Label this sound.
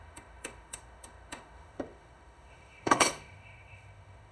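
hand tool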